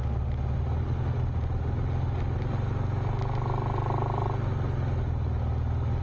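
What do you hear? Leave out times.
Off-road vehicle engine and drivetrain running steadily at low trail speed, a low continuous drone that shifts a little in pitch now and then.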